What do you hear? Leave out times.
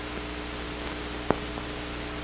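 Steady hiss and electrical hum of an old film soundtrack, with two short clicks.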